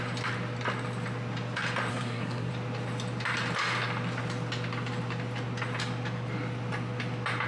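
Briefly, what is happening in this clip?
Hydraulic floor jack being pumped under the oil pan to raise the engine slightly: about ten irregular metallic clanks from the jack and its handle.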